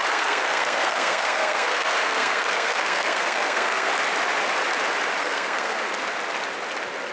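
Large audience applauding, many hands clapping at once, with the clapping slowly dying away over the last couple of seconds.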